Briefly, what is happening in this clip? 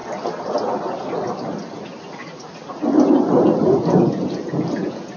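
Two rolls of thunder over steady rain.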